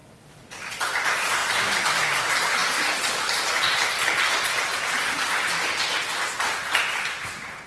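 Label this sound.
audience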